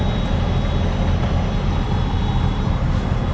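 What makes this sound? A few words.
truck engine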